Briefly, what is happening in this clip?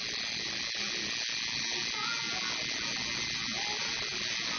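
Electric tattoo machine buzzing steadily as it needles skin.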